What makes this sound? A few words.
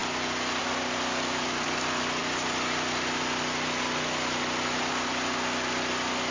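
engine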